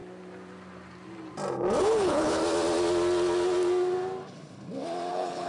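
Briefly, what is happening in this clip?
Toyota Hilux rally truck engine revving hard and changing pitch as it races along a dirt track, in several edited takes.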